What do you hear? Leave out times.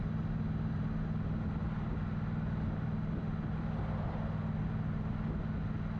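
Motorcycle engine running steadily under way.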